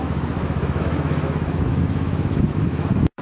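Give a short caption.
A motor vehicle engine running at a steady idle, a low even hum.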